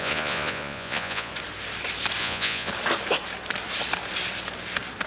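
Judo practitioners grappling on a mat: the rustle and scuffle of judogi and bodies, with scattered sharp slaps or clicks and a few brief falling squeaks.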